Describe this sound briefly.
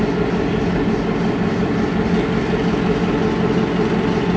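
B-class diesel locomotive's EMD 16-567C two-stroke V16 engine running steadily at low power, a constant low pitched drone.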